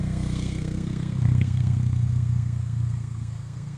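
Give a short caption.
A motor vehicle's engine running close by.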